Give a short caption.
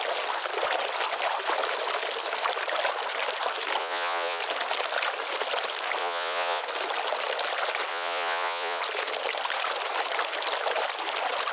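Water pouring and trickling steadily into a pond.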